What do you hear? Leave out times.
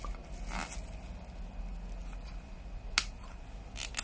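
Hands handling and unwrapping a small plastic decoration wrapped in ribbon: scattered small clicks and taps with short bursts of rustling.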